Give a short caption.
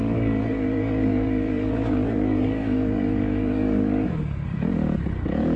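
Dirt bike engine running steadily under load on a rough trail, at an even pitch.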